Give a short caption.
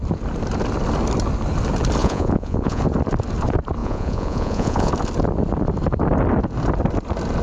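Mountain bike ridden fast down a dry dirt trail, heard through an action camera: wind buffets the microphone over a steady tyre rumble, with frequent rattles and knocks as the bike hits bumps.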